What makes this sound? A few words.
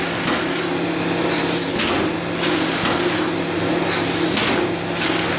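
laminator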